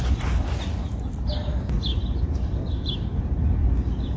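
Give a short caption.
Outdoor ambience, mostly a steady low wind rumble on the microphone.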